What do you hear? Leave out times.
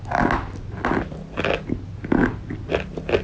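White school chalk being chewed close to the microphone.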